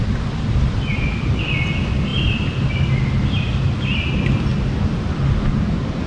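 A songbird singing a quick string of short high notes from about a second in until about four seconds in, over a steady low rumble.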